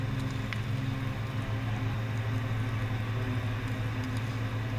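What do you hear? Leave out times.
Ember generator running, casting a shower of burning firebrands: a steady low machine hum over a constant rushing hiss.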